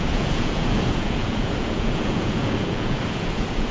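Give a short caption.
Steady rush of wind buffeting the microphone, with a low fluttering rumble, mixed with the wash of sea surf.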